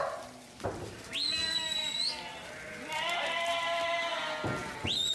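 Sheep bleating in the yards, with three short, high, steady whistles, each about a second long and rising slightly at the end. They are typical of a handler's whistle commands to a working sheepdog.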